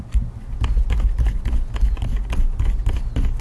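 A screwdriver turning a small screw into the side plate of an Avet JX 6/3 fishing reel. The tool and metal parts make a run of faint, irregular clicks over low handling noise.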